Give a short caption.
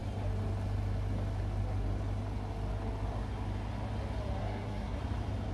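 Komatsu PC75 hydraulic excavator's diesel engine running steadily while it digs and loads soil and broken rubble.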